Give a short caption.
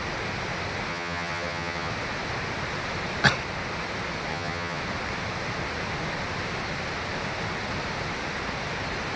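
Steady rush of flowing water.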